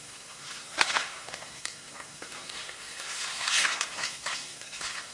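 Short rustles and clicks of handling at a lectern microphone over a faint steady hum: one brief burst about a second in, and a cluster of small rustles around four seconds.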